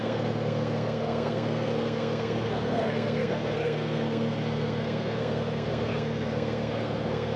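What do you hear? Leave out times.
The steady drone of a small propeller plane's engine and propeller, heard from inside the cabin in flight.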